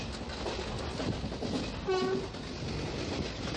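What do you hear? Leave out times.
Indian Railways passenger coach running, a steady rumble and rattle of wheels on track.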